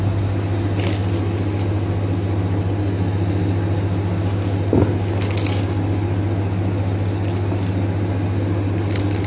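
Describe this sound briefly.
A steady low hum with scattered light clicks and rustles.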